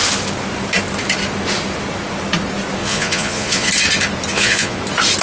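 Plastic wrapping crinkling and rustling in short bursts as a ring light is unwrapped and handled, with a few light clicks from the ring and its fittings.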